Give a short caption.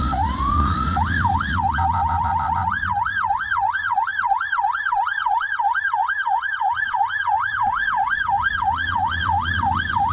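Low wind and road rumble from a moving police motorcycle.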